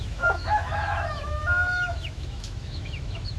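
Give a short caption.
Chicks peeping almost constantly with short, high, falling chirps while they peck at scattered grain.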